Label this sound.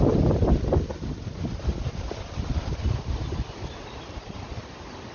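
wind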